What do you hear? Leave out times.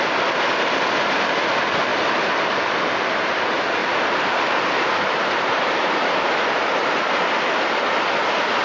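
Pacific surf breaking and washing over a rocky cobble shore.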